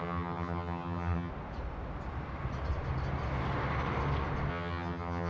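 Volkswagen Cross up!'s small three-cylinder petrol engine and tyres as the car drives past: a steady low engine hum under road noise that swells about three and a half seconds in as it passes close.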